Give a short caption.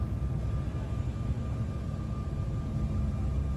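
Steady airliner cabin noise on final approach: a low rumble of engines and airflow with a thin, constant whine above it.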